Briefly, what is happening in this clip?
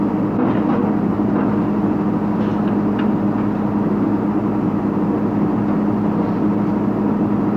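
Hydraulic demolition excavators running with a steady engine hum, with a few short cracks and crunches as the demolition jaws break concrete.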